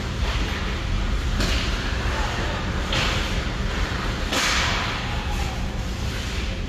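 Ice hockey play: skates scraping on the ice twice, then one sharp, loud crack about four seconds in, over a steady low rumble.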